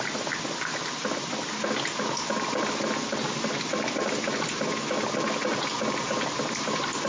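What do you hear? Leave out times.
Calico cat lapping milk from a saucer.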